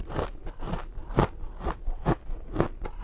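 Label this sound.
ice chewing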